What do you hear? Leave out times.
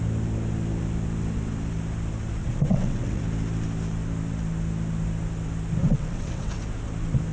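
Steady low hum of a distant motor, with a few faint knocks.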